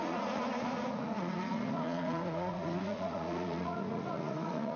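Engines of several autocross buggies racing on a dirt track, their pitch rising and falling as they run through the corners.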